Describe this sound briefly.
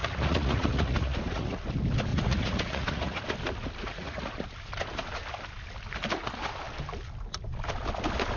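A hooked tuna thrashing against the side of a kayak.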